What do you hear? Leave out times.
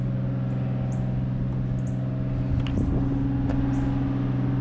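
A steady mechanical hum from a running motor.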